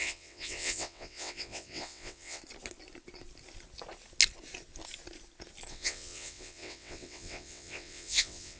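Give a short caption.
Close-miked chewing and biting of chicken wings.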